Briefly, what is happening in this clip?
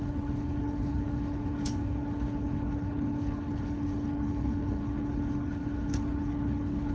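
Jet airliner cabin noise: a steady rumble of engines and airflow with a constant low hum, and a few faint ticks.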